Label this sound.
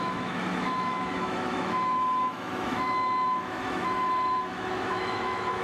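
back-up alarm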